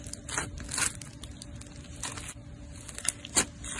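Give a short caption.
Hands squeezing, stretching and pressing foam-bead slime, giving a dense, irregular stream of sharp crackles and pops as the beads and air pockets burst.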